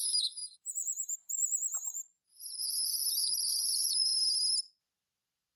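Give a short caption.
Recorded bird calls played back from a predator-calling app: three short clips of high-pitched chirping and squealing in a row.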